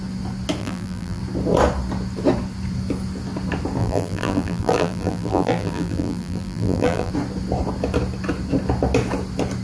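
Small screwdriver clicking and scraping on screws and a 3D-printed plastic enclosure, with light knocks from the plastic parts being handled; one sharper knock about two seconds in.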